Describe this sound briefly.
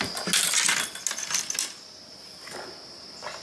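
A steady high insect trill behind scattered knocks, footsteps and clatter on a wooden porch as a fishing rod and backpack are carried out and set down.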